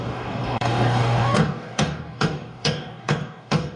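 Hand hammer striking hard: six sharp blows in steady succession, about two a second, each with a short ring.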